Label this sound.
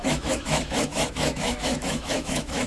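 corn grater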